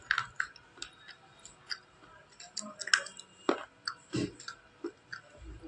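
Slate pencil being bitten and chewed: irregular sharp, crunchy clicks, with a few louder snaps near the middle.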